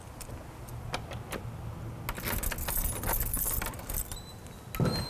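A ring of keys jangling and clicking as a key is worked in the lock of an old wooden door, densest a little past halfway, then a single thump near the end.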